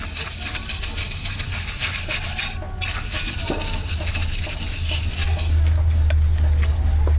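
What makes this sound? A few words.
wire brush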